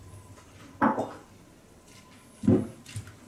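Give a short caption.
A few knocks and clinks against a stainless steel mixing bowl.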